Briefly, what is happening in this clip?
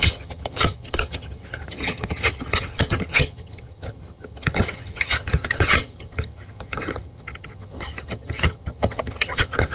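Glossy slime being mixed and kneaded by hand: irregular sticky pops and sharp clicks with softer crackling squishes in between.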